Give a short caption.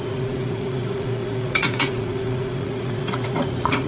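Utensils clinking against dishes as food is plated: a metal spoon tapping a glass bowl and a ceramic plate in scattered sharp clinks.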